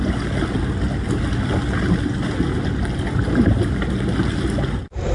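Wind noise on the microphone over small waves lapping at shoreline rocks, with a soft bump about three and a half seconds in.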